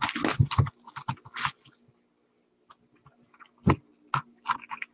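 Irregular crackling and clicks from handling, with a single sharper knock about four seconds in.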